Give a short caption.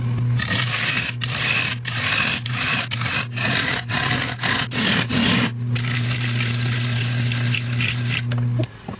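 Wood lathe running with a steady motor hum while a turning tool cuts and scrapes the inside of a spinning shoestring acacia crotch bowl, in long rasping stretches.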